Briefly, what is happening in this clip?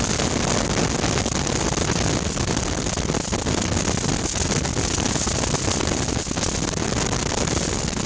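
Steady wind rush over a helmet-mounted camera at road speed, with a 2019 Suzuki V-Strom 650's V-twin engine running underneath at a steady cruise.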